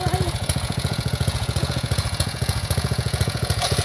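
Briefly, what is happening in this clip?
Mountfield MS 07 two-wheel walking tractor's petrol engine idling with a rhythmic putter.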